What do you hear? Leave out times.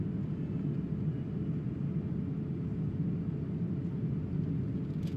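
Airliner cabin noise in flight: a steady low rumble.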